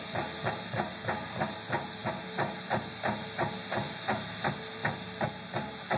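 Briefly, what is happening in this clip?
Drum and bugle corps rehearsing on the field.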